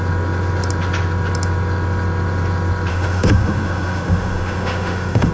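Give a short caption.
Steady low hum with a buzz over it, broken by a few clicks.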